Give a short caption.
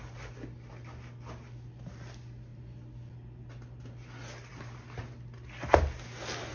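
Cardboard grass trays being handled and shifted on a wooden floor: rustling and scraping.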